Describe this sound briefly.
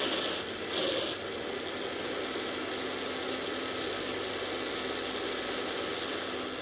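Blender motor running under load, its blades churning a thick mash of cooked fava beans and peas that is only starting to turn smooth.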